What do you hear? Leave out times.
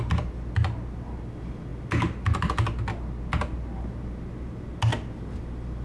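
Typing on a computer keyboard: irregular keystrokes in short bursts.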